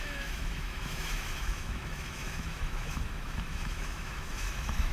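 Rigid inflatable boat under way, its engine running steadily with water rushing along the hull and wind buffeting the microphone.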